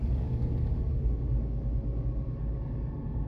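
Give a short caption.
Volvo B7TL double-decker bus under way, heard from the upper deck: the six-cylinder diesel engine's steady low rumble, with thin whines from the driveline that rise and fall as its speed changes.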